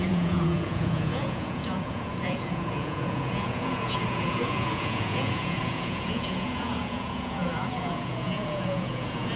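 Waratah Series 1 electric double-deck train, set A19, standing at the platform just after arriving: its on-board equipment hums steadily, with a faint tone sliding slowly down in pitch in the second half.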